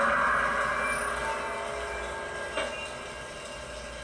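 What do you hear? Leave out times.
A shower running: a steady hiss of spraying water that slowly fades.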